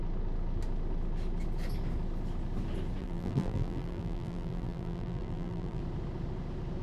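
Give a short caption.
MAN NL 283 Lion's City city bus's six-cylinder diesel engine running steadily, with a few short clicks and knocks.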